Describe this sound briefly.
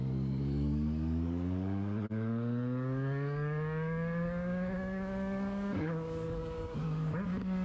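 Motorcycle engine heard from the rider's seat.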